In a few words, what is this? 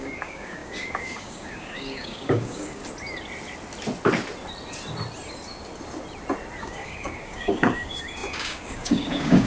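birds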